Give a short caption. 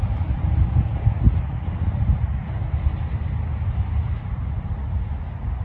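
Wind buffeting the microphone: a steady low rumble that rises and falls a little.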